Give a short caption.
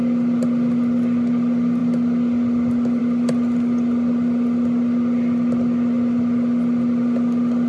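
A steady low hum, one held tone with fainter overtones, unchanging throughout, with a few faint scattered ticks.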